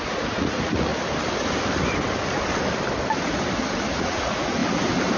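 Ocean surf washing up the shore in a steady rush, with a few short splashes from feet wading through shallow water and wind buffeting the microphone.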